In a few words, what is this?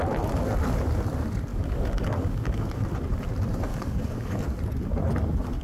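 wind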